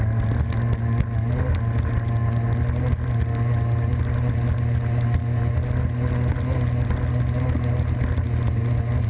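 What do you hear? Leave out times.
Racing boat engine running hard at speed, heard onboard over the rush of water and spray. The pitch holds steady for most of the time.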